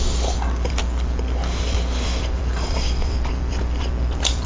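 Close-miked chewing of McDonald's french fries: soft mouth sounds with a few sharp clicks, over a steady low hum.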